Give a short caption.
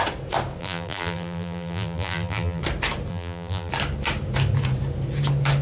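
A deck of oracle cards shuffled by hand.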